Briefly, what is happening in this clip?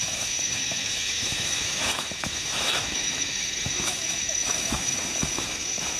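Steady high-pitched drone of forest insects, several shrill tones held throughout, with footsteps crunching and rustling through dry leaf litter on a trail.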